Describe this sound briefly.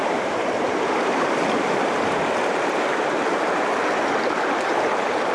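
Fast river current rushing over a shallow riffle: a steady wash of water with no break.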